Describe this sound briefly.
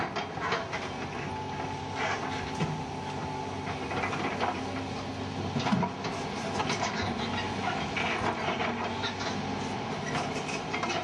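A New Holland excavator's diesel engine running steadily under load, with broken masonry and rubble clattering and knocking as it works.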